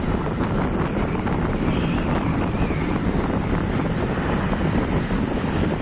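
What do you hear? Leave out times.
Wind rushing over the microphone of a moving motorbike, steady and loud, with road traffic running underneath.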